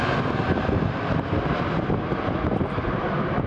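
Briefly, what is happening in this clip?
Airbus A380-861's four Engine Alliance GP7200 turbofans at take-off thrust as the airliner climbs out and passes overhead.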